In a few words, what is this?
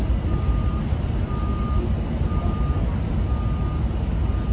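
backup alarm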